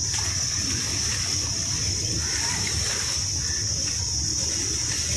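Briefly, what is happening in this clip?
Insects chirring in a steady, high-pitched drone with no pauses, over faint low background noise.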